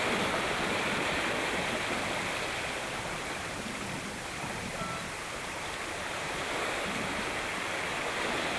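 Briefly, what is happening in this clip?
Steady wash of moving water, an even rushing hiss that swells and eases slowly.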